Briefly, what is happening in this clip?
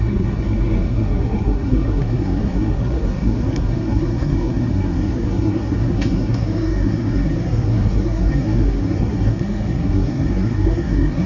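Steady cabin noise of a Boeing 737 jet on descent.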